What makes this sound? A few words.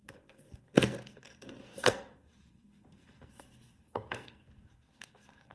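cardboard tearing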